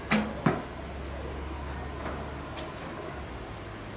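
Wooden longbow shot: the bowstring snaps on release with a brief low twang, and a second sharp knock follows about a third of a second later. A fainter click comes near the end, over a steady low rumble.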